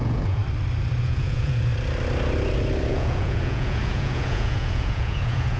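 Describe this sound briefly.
Dual-sport motorcycle engine running under way at road speed, with wind rushing over the helmet-camera microphone; the engine note shifts up and down a few times.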